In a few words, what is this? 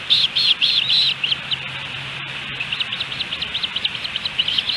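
osprey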